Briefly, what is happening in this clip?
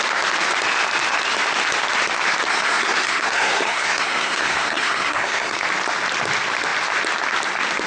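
Audience applauding.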